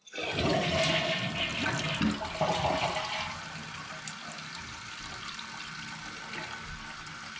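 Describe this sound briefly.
Toilet flushed with the tank lid off.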